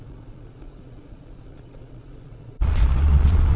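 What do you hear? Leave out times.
A steady low hum for most of the clip.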